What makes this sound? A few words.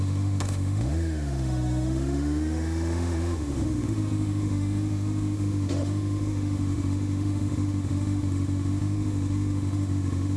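motorcycle engine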